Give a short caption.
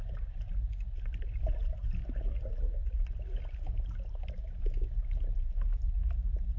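Muffled underwater sound picked up by a GoPro inside its waterproof housing: a steady low rumble of moving water with scattered sharp clicks.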